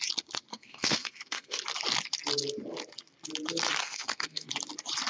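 Hockey card pack wrapper being torn open and handled, with crinkling and crunching of the wrapper and rustling of cards, and one sharp crack about a second in.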